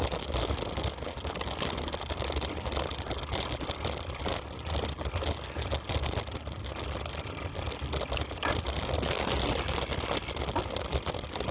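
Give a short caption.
Wind buffeting the microphone of a camera moving fast along a rough forest dirt trail, with frequent clicks and knocks as it jolts over the ground.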